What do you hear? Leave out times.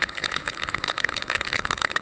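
Wind buffeting a motorcycle-mounted camera's microphone at road speed in the rain, a steady fluttering rush with wet road spray, and the motorcycle's engine humming faintly underneath.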